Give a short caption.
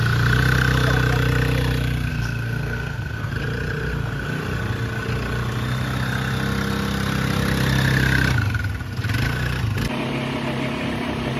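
300cc ATV (quad bike) engines running, idling and revving, the pitch rising and falling.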